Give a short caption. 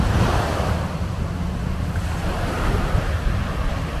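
Wind buffeting the microphone over small waves washing onto a sandy beach.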